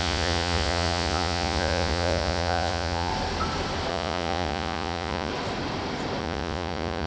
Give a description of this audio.
Gare de Lille Flandres - Département du Nord, Ambiance intérieure, ZOOM H3VR